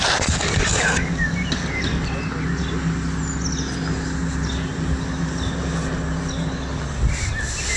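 Cat's long fur brushing against the phone's microphone: two loud rustles in the first second. Then faint birds chirp over a steady low hum.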